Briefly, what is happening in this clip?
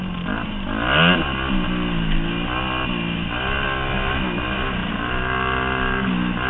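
A 2002 Yamaha YZ250F's four-stroke single-cylinder engine being ridden.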